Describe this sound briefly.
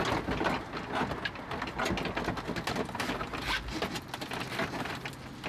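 Hand work on the Chevy Express van's engine cover and plastic dash console as they are refitted and screwed down: irregular clicks, knocks and plastic rattles.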